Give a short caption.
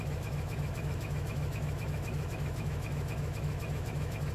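Heavy diesel truck engine idling steadily, its exhaust pulsing evenly with no revving.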